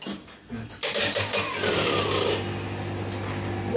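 Electric hand mixer switched on about half a second in, after a few light knocks, its motor then running steadily as the beaters whisk eggs in a steel bowl.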